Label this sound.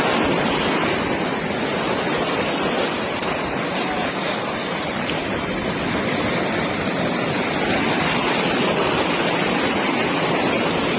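surf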